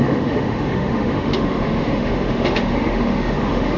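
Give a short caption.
Boeing 787-9 Dreamliner's jet engines running at idle: a steady rumble and hiss with a faint high whine, and a few light clicks.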